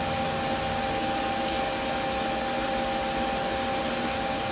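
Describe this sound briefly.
Steady whirring hiss with a faint two-note hum, like a fan or blower running, and a few faint clicks as a door latch mechanism is worked by hand.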